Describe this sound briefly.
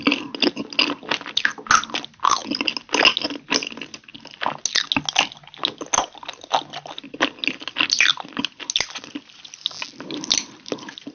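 Close-miked chewing of a chocolate-filled green tea rice cake.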